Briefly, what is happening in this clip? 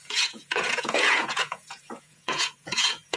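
A steel spoon stirring a thick flour-and-milk mixture in a metal cooking pot, clinking against the pot's sides and scraping along its bottom. There are scattered knocks.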